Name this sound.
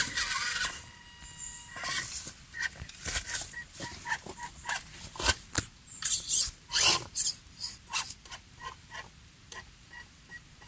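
RC car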